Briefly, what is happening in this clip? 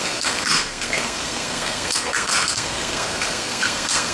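A few sharp, irregular clacks from a folding aluminium walker and hard plastic KFO leg braces as a man in the braces swings his locked legs forward one step at a time.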